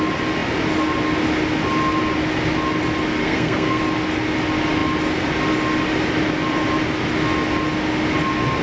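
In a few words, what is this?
machine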